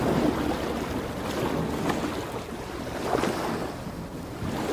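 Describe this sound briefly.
Ocean surf.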